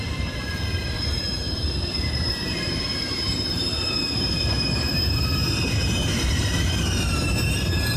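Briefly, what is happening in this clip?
Freight train hauled by an EH500 electric locomotive rolling through the station, louder as it approaches. High, wavering squealing tones sound while the locomotive passes.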